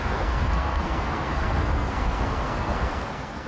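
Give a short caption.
City traffic ambience.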